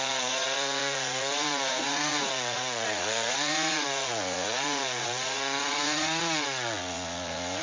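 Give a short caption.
Husqvarna two-stroke chainsaw cutting through a large log, its engine pitch dipping and recovering again and again as the chain bogs under load.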